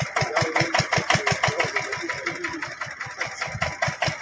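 Stationary diesel engine of a sugarcane juice crusher running steadily, with an even beat of about eight to nine firing thumps a second that grows a little louder near the end.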